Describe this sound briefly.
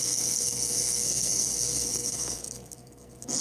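Rattlesnake shaking its tail rattle in a continuous high-pitched buzz, the defensive warning of a disturbed snake.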